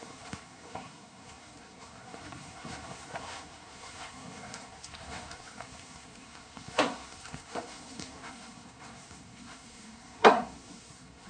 Couloir de la SEGPA, collège de Saint-Estève, Pyrénées-Orientales, France - Ménage
Preneur de son : Nabil